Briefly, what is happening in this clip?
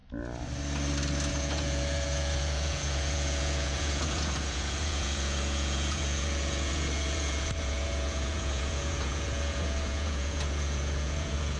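John Deere compact tractor's engine running at a steady speed while it moves a stripped car shell.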